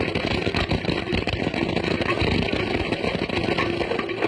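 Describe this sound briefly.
Audience applause with crowd noise, a dense steady clatter.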